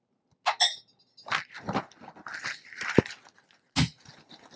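Cut glassware clinking and knocking as glasses are set down and arranged on a tray, with a ringing clink about a second in and sharp knocks near four and five seconds.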